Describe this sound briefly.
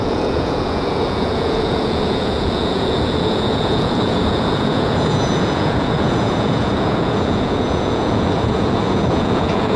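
Electric tram passing close below: a steady rumble of steel wheels on rails with a high whine held throughout.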